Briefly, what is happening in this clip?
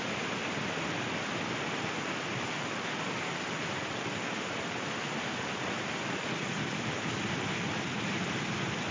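Engine-driven compost shredder running under load, with a loud steady noise as leafy branches are fed in and chopped, the shredded material spraying out of the outlet chute.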